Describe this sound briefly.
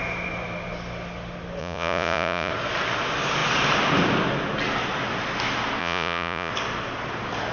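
Ice hockey play in an indoor rink: a constant wash of skate blades scraping the ice.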